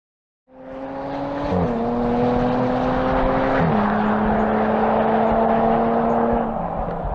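Jaguar F-Type's engine pulling hard under acceleration, with two quick upshifts of its eight-speed Quickshift gearbox about two seconds apart; at each shift the note drops and then climbs again. Near the end the engine eases off and the sound fades.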